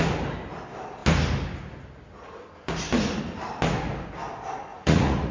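Boxing gloves punching a heavy bag: five hard blows, spaced about a second apart with a longer gap in the middle, each dying away quickly. The loudest come about a second in and again near the end.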